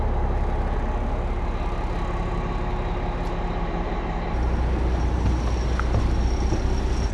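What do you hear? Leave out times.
Fishing boat's engine running, a steady low drone.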